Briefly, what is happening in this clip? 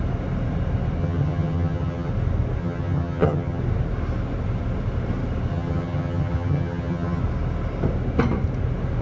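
Truck-mounted well-drilling rig's engine running steadily with a low, even drone.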